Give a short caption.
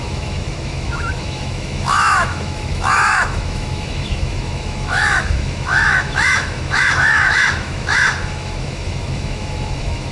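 A crow cawing: one harsh caw.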